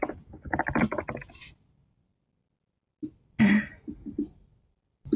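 A person's voice: brief low mumbling, then a short throaty sound a little past the middle, like a cough or throat-clearing, with dead silence in between.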